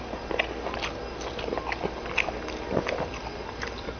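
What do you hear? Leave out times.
Eating with bare hands: chewing and mouth smacks, with many short scattered clicks as fingers gather rice and food.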